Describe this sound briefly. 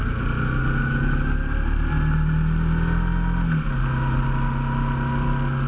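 Honda NT700V Deauville's V-twin engine running under way.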